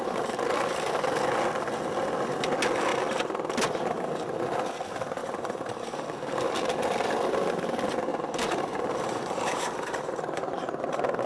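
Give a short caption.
Skateboard wheels rolling over paving stones: a steady rumble with a single click now and then.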